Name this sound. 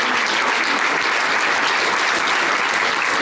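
audience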